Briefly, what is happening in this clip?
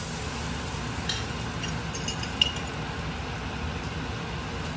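Metal ladle and spoon scraping and clinking against a stainless-steel pan as cooked chickpeas are poured into the curry and stirred, with about a dozen sharp clinks scattered through. Under it runs a steady low rumble.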